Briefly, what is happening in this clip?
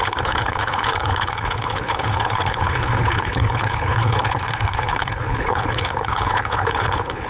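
Mountain bike riding fast over a gravel and dirt trail, picked up by an action camera on the bike or rider: steady tyre-on-gravel noise with constant small rattles and knocks from the bike.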